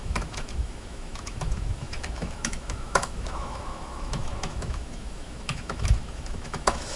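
Typing on a computer keyboard: irregular key clicks with short pauses between bursts of keystrokes.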